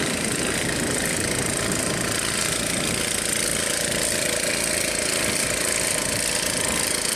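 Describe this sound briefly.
Outboard motors of small fishing boats running steadily over the noise of breaking surf.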